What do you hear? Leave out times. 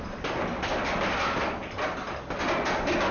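Boxing gloves punching a hanging heavy bag, a rapid run of slaps and thuds in flurries with short pauses between them.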